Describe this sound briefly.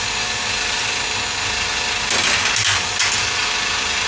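Plastic balls clicking and clacking along the track of a revolving K'nex ball machine.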